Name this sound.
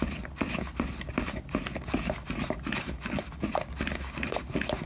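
spoon stirring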